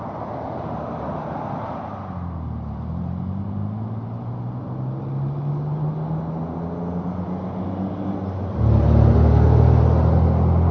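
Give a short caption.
Diesel freight locomotives approaching, their engines running under power with a deep pitched drone.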